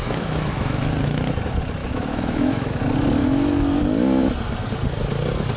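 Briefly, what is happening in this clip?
Husqvarna TE250 dirt bike engine under way over rocky ground.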